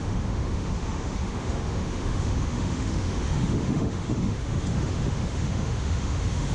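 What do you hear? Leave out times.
Wind buffeting the camera's microphone: a steady, rumbling rush that swells and eases.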